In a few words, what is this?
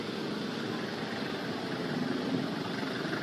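train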